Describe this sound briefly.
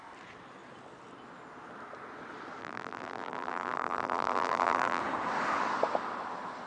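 A passing vehicle.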